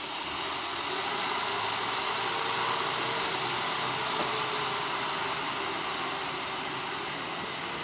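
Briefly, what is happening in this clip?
Hojo Railway Flower 2000 diesel railcar pulling away from a station.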